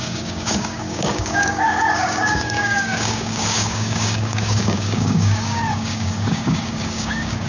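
A rooster crowing once: one long pitched call of nearly two seconds. Light rustling and a few taps of handling are heard around it.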